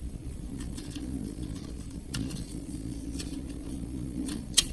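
Light plastic clicks and taps as the ribbon-cable holder is pressed onto a dot matrix printer's print-head carriage, with one sharp click near the end, over a steady low hum.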